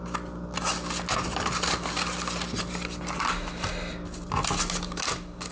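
Paper banknotes rustling and crinkling in irregular short swishes as a stack of bills is handled and flipped through by hand.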